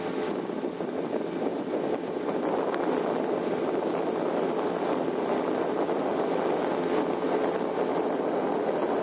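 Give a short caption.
Small boat's outboard motor running steadily under way.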